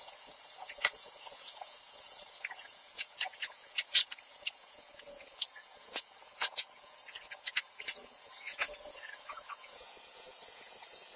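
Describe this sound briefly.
Noodles cooking in sauce in a metal wok, with a steady sizzling hiss.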